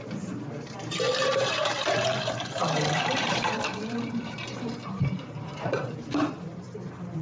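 A rush of liquid noise starting about half a second in and lasting nearly three seconds, then three sharp clicks.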